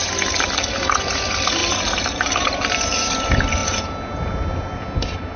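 Water poured from an enamel cup into an aluminium mess tin of raw rice, splashing steadily as the tin fills, then stopping about four seconds in.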